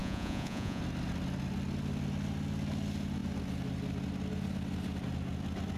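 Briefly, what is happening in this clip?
Vehicle engine running steadily under load, its pitch wavering slowly.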